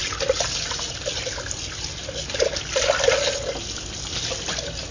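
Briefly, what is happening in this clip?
Kitchen tap running into a stainless steel sink, water splashing, with a few light knocks.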